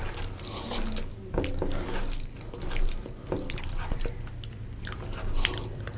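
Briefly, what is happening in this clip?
Close-miked eating: a person chewing and biting mutton curry and goat trotters (mutton paya) with rice, a steady run of irregular small mouth clicks and smacks.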